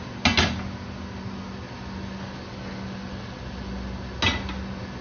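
A steady low hum, with two short sharp knocks, one about half a second in and one near the end.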